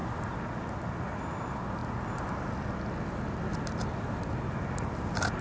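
Steady low outdoor rumble, with a few faint crackles about two-thirds of the way through.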